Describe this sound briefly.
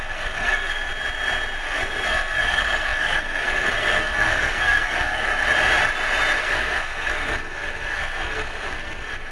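Steady in-flight cockpit noise of an F-16: continuous jet and airflow hiss with a steady whine, and a fainter whine that slowly glides up and down in pitch.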